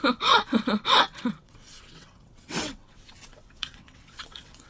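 Fried chicken being bitten and chewed close to the microphone, with crunching: a cluster of loud bites in the first second and a half, another around three seconds in, then faint smacking clicks.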